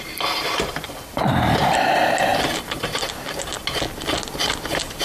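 Muffler screws being started and turned in with a screwdriver on a chainsaw. A scraping rasp lasts about a second and a half, then comes a run of light, irregular metallic clicks.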